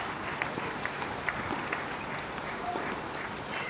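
Outdoor tennis court ambience: a steady murmur of spectators with a scatter of light, irregular clicks and taps.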